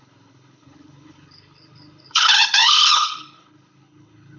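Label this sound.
junglefowl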